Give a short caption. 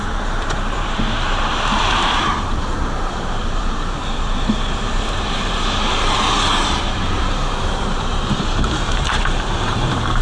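Car engine and road noise heard from inside the cabin of a moving car: a steady low rumble.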